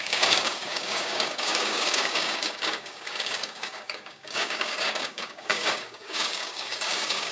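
Thin clear plastic bag crinkling and rustling as it is handled in the hands, an irregular run of crackles.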